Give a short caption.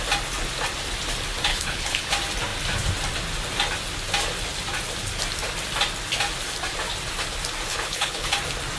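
Steady rain falling on leafy shrubs, with single drops landing as sharp clicks throughout over an even hiss, and a low rumble underneath.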